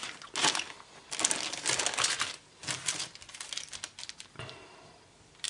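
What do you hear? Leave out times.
Clear plastic bags holding model-kit sprues crinkling in irregular bursts as they are handled.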